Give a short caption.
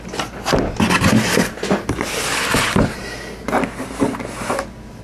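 Wrapped Panini Prizm hockey card packs and their cardboard boxes being handled as the boxes are emptied and the packs stacked.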